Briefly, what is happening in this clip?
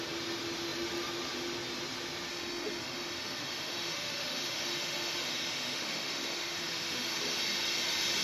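Locomotive-hauled Flixtrain passenger coaches roll past as the train pulls away. There is a steady rumble of wheels on rail.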